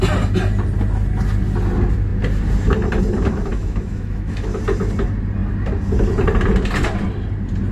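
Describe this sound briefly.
Passenger train moving slowly through a station: a steady low rumble of the running train, with a few short knocks of wheels and couplings.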